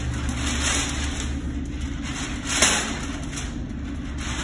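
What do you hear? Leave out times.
Masking paper being unrolled and crinkled while a panel is masked for painting.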